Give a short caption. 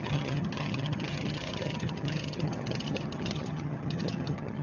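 Schooner's engine running steadily under the deck.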